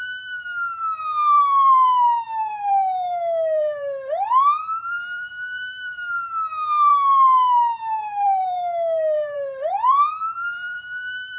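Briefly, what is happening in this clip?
Police siren wailing in a slow repeating cycle.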